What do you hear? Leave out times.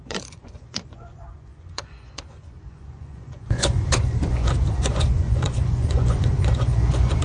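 Socket ratchet clicking as a hand loosens a 10 mm bolt on the air filter housing.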